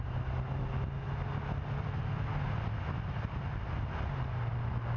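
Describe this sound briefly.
Motorcycle engine running at a steady cruise, its low drone holding with small shifts in pitch, under constant wind rush on the microphone.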